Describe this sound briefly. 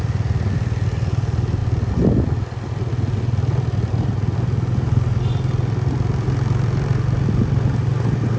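Motorbike engine running steadily while riding through street traffic.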